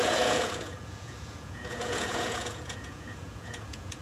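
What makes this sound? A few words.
sewing machine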